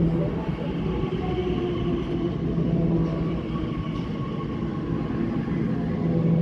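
Elizabeth line Class 345 electric train moving alongside the platform: wheels rumbling on the rails, with steady humming tones from its electric drive over the rumble.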